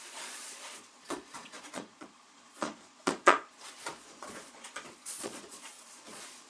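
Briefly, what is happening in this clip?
Scattered knocks, clicks and rubbing of the games table's wooden board and frame rails being handled and pressed together.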